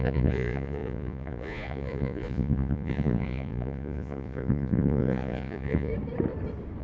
São Jorge de Arroios, Portugal - Fireworks in Lisbon - new year 2014
new year 2014, lisbon, fireworks, people yelling, recorder H4n